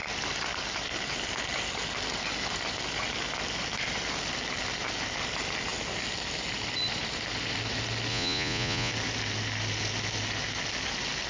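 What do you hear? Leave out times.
Calamari rings and shrimp sizzling in lemon juice in a frying pan, a steady hiss dotted with scattered pops and crackles, with a silicone spatula stirring them.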